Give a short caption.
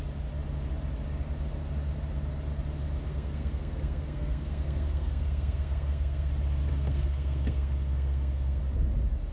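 Car cabin noise while driving on a wet road: a steady low drone from the engine and road, shifting slightly in pitch with speed, over a hiss of tyres on wet pavement.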